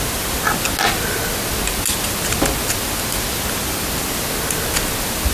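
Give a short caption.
Plastic Lego bricks clicking and knocking as a hand-held Lego puzzle box is worked.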